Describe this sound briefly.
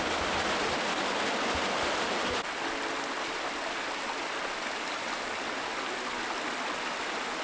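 Mountain stream running over rocks, a steady rush of water.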